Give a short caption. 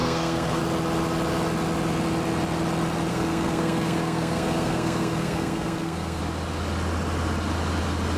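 Steady drone of a Robin DR400's four-cylinder piston engine and propeller, heard inside the cabin in flight.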